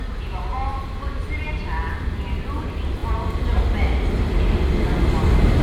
新竹火車站, East Dist., Hsinchu City - in the station platform
in the station platform, Station information broadcast